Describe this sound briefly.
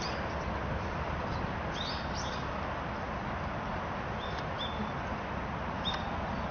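Eurasian siskins calling: short, thin, high-pitched chirps and twitters, scattered irregularly throughout, over steady background noise.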